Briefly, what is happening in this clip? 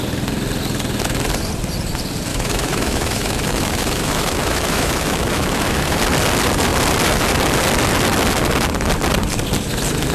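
Go-kart engine running at racing speed, its pitch rising and falling, under heavy wind rush on the microphone.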